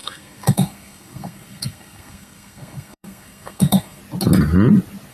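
Mostly near silence with a few faint clicks at a computer, the clearest near the start and about four seconds in, and a short sound that slides in pitch about four and a half seconds in.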